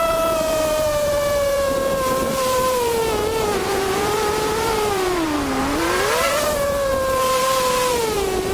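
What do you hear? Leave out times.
Hexacopter's six Tiger MN1806 2300kv brushless motors spinning GemFan 5x3 two-blade propellers in flight.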